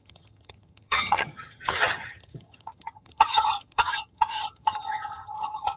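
Metal utensil scraping and clinking against a camping cooking pot: two scrapes, then a quick run of sharp clinks, one of which rings briefly near the end.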